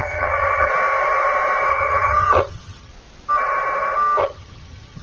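1200-baud packet radio data bursts from the radio's speaker, a warbling two-tone buzz of a TNC exchanging packets with a Winlink gateway as it connects. One burst of about two and a half seconds, then a shorter one of about a second, with a low rumble between them and near the end.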